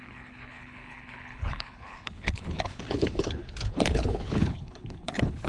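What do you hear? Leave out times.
A boat motor hums steadily.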